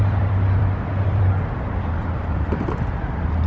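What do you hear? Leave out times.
Steady drone of road traffic: a constant low rumble with a hiss over it.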